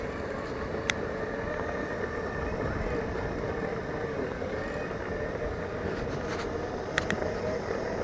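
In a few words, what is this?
segway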